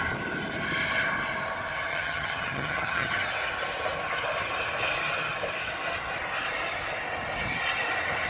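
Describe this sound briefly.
The three-cylinder A4 Pacific steam locomotive 60007 Sir Nigel Gresley passes with its train. It makes a steady roar of exhaust and running gear that swells as it crosses a girder bridge.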